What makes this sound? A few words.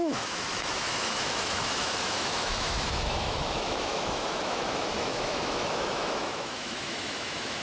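rushing noise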